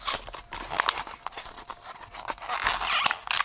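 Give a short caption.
Plastic blister pack and cardboard backing card of a Matchbox diecast car crackling and clicking as it is pulled open by hand.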